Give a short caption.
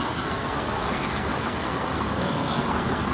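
Steady rush of water flowing along a shallow concrete channel.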